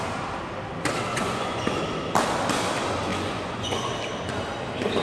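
Badminton rally on a hall court: a few sharp racket hits on the shuttlecock in the first half, then short high squeaks of shoes on the court floor later on.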